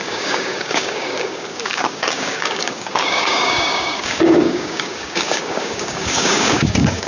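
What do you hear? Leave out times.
Handling noises from fitting a double-action hand pump's hose and nozzle onto a float tube's inflation valve: scattered knocks, clicks and rustles with no steady pumping rhythm.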